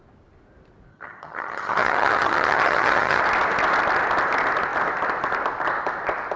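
Audience applauding. The clapping starts about half a second in, swells within a second to a full, dense applause, and dies away near the end.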